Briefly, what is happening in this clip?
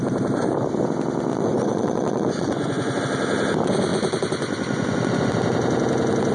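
A motor vehicle engine running close by with a rapid, even pulse, steady in level.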